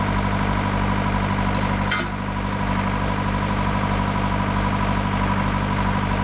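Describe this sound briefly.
Engine of a soil-investigation drilling rig running steadily, with a constant whine over its hum.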